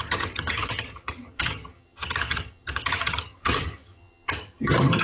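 Computer keyboard typing: quick, irregular runs of key clicks with short pauses between them.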